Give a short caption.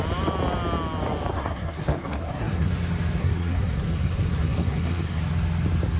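Long-tail boat engine running steadily under way, with wind buffeting the microphone.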